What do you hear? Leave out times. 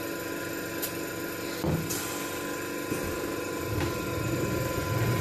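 Respironics Millennium oxygen concentrator running: the steady hum of its air compressor.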